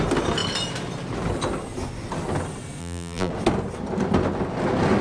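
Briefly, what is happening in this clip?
McNeilus rear-load garbage truck at work on a recycling collection.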